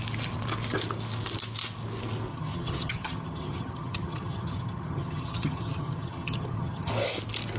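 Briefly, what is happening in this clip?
Close-miked eating of large red prawns: irregular crackling and crunching as the shells are broken and peeled and the meat is bitten and chewed, in clusters with short pauses between. A steady low hum runs underneath.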